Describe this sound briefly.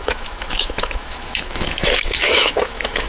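Close-miked biting, crunching and chewing of pork belly, many crisp crunches in quick succession.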